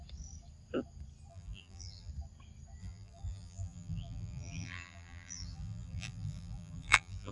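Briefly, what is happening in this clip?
Young macaque eating ripe mango.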